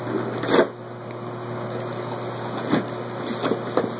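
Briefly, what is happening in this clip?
Light taps and handling noises of a baby sneaker and its lace being played with, over a steady low hum.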